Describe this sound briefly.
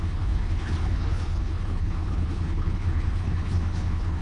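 Volvo B9TL double-decker bus's six-cylinder diesel idling while the bus stands still, a steady low rumble heard inside the passenger saloon.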